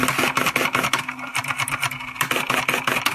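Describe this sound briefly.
Sega SP-400 plotter printer (ALPS pen-plotter mechanism) running its power-on self test: its stepper motors buzz and rattle as they drive the pen carriage and paper.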